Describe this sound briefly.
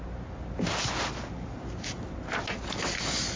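Sparse handling sounds: scattered light clicks, taps and knocks of objects being picked up and set down.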